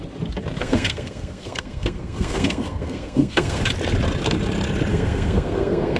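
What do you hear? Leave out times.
Small fishing boat's outboard motor running at idle, pushing the boat slowly along, with scattered knocks on top.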